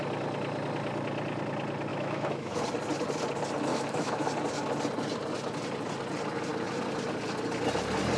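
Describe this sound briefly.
Kubota B2601 compact tractor's three-cylinder diesel idling steadily.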